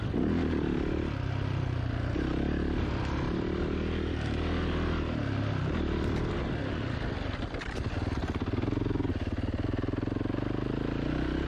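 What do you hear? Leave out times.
Off-road motorcycle engine under way on a dirt trail.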